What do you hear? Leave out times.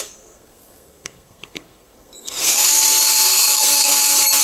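Cordless drill with a 4.5 mm bit drilling holes through a sheet-metal template into the wood beneath: a steady motor whine with a high cutting hiss.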